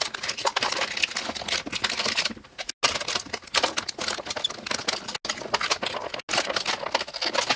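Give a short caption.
Hands handling wires, connectors and plastic parts inside a refrigerator's plastic control housing: a dense, irregular patter of small clicks and rustles, broken by a few very brief dropouts.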